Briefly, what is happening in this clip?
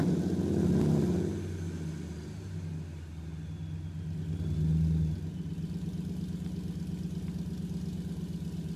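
A 2008 Dodge Ram 1500's supercharged 5.7 Hemi V8, fitted with long-tube headers and Magnaflow dual exhaust with an H-pipe, being started. Two short beeps come first.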